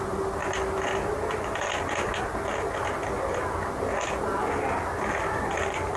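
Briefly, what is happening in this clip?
Plastic layers of a stickerless 3x3 speed cube clicking as they are turned by hand, in quick runs of several turns with short pauses between them.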